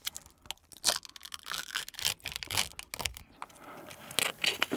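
Close-miked crinkling and tearing as the foil lid of a plastic dipping-sauce cup is peeled off, a run of small irregular crackles. Near the end come a couple of sharper snaps as a sauce-dipped piece of fried chicken is bitten.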